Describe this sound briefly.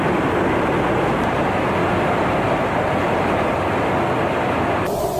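Steady rushing roar of jet aircraft in flight, engine and wind noise.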